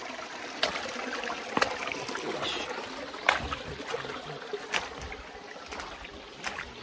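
Footsteps crunching through dry leaf litter and brushing past dry branches, with several sharp snaps of breaking twigs.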